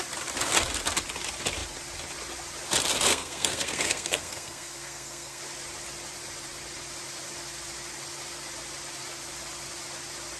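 Steady hiss of a backyard pool waterfall, with two bursts of close, crackly eating noise: about half a second in, and again about three seconds in.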